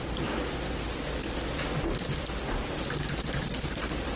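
Typing on an Apple Magic Keyboard: light, irregular key clicks that come thicker in the second half.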